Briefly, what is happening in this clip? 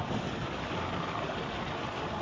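Steady wind rushing over the microphone, with choppy seawater washing against a small boat's hull.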